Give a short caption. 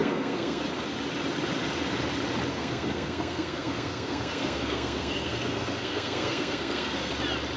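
Pencil scratching on paper in short drawing strokes.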